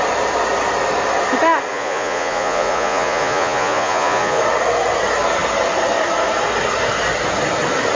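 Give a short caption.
Handheld hair dryer running steadily, blowing air on a wet small dog's coat.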